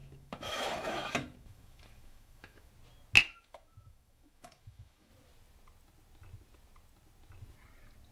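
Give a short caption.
Kitchen cooking sounds.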